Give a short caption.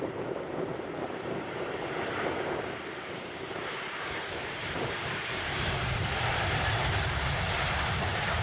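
WestJet Boeing 737 jet engines during landing and roll-out.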